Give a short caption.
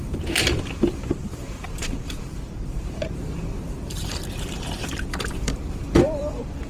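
Water being poured from a plastic pitcher into a plastic cooler, splashing and trickling, with a few light clicks of plastic.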